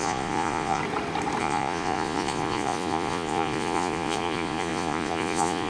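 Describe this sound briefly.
Keurig coffee maker running a descaling brew: a thin stream of hot descaling solution pouring steadily from the brewer's spout into a plastic measuring cup, with small ticks and spits through it.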